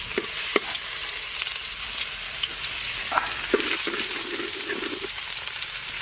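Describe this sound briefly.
Scattered knocks and clicks of a wok being handled and ingredients chopped on a wooden block.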